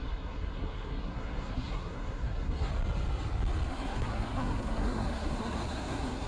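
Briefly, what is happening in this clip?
Jet engines of a Spirit Airlines Airbus A320-family airliner on final approach, passing low overhead.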